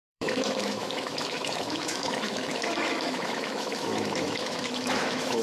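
Duck curry bubbling and crackling steadily in a large metal pot, with many small pops.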